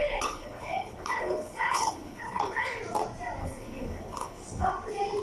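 Sharp crunches of a hard, brittle food being bitten and chewed, a handful of separate cracks in the first half, over voices talking in the background.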